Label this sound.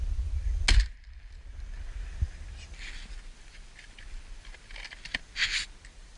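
shotgun, duck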